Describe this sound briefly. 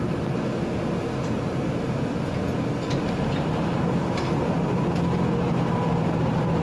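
Inside a city bus in slow traffic: the engine running and the cabin's steady hum, with a faint steady tone throughout.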